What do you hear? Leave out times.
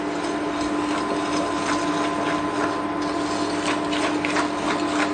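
Wire whisk beating eggs, sugar and chocolate powder into a thick batter in a ceramic bowl.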